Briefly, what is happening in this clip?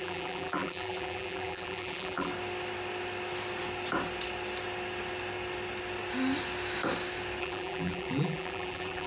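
A chef's knife slicing an apple thinly on a wooden cutting board: a sharp knock each time the blade meets the board, several times, at uneven intervals. A steady low hum runs underneath.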